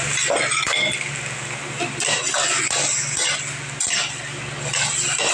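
Metal spatula scraping and knocking against a wide metal wok as pork ribs and broccoli in a little oyster-sauce liquid are stirred, in irregular strokes. A steady low hum runs underneath.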